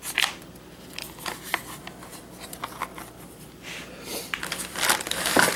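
Clear plastic packaging crinkling and rustling in irregular bursts as a power adapter and its cord are handled and set back into a cardboard box, busiest and loudest in the second half.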